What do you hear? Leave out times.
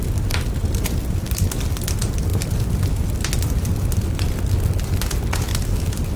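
Fire crackling, with irregular sharp pops over a steady low rumble.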